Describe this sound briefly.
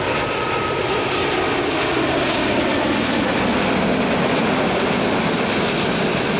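Airbus A380's four Rolls-Royce Trent 900 turbofans passing low overhead on landing approach.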